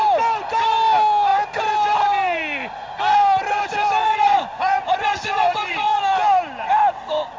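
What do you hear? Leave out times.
A man's voice yelling in long, high-pitched, wordless cries of joy at a goal just scored, loud and almost unbroken.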